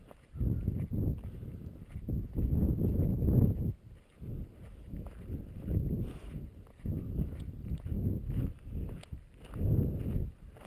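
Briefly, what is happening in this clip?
Footsteps of a person and a leashed dog on a gravel road.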